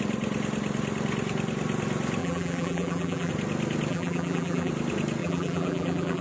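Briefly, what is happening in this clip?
An engine idling steadily.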